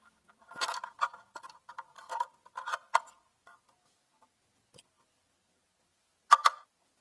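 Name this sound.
tweezers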